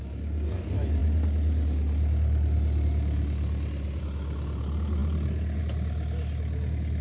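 Engine of a small tracked excavator used as a backhoe, running steadily at idle with a deep hum.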